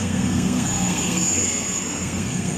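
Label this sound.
diesel train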